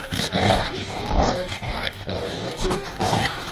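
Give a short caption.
Cocker spaniel growling in irregular rough bursts as it wrestles with a cloth toy in its mouth.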